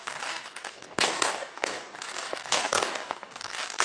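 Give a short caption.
New Year's Eve fireworks: a dense, irregular run of firecracker bangs and crackles.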